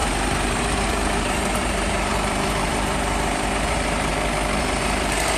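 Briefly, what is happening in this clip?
A truck's engine running steadily.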